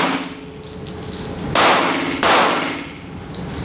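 Pistol shots fired on an indoor range: three shots, one at the start, one just under two seconds in and one about half a second later, each with a long echo off the range walls. Between and after the shots come light high metallic tinkles of spent brass casings landing on the concrete floor.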